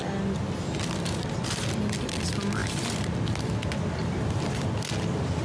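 Supermarket background noise: a steady low hum with indistinct voices, and scattered sharp clicks and crinkles as a boxed sandwich wrap is picked off the shelf and handled.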